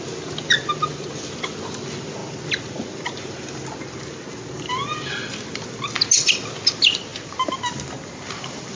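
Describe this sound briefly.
Macaques giving short, high-pitched squeaks and chirps scattered through.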